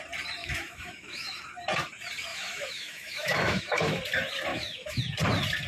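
Gravelly soil and stones sliding and tumbling out of a tipping tractor trailer onto a pile, with several heavy thuds, the loudest about three and a half and five and a half seconds in.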